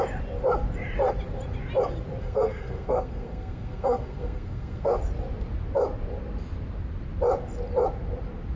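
A dog barking repeatedly: about a dozen short barks, roughly two a second, with a brief pause near the end.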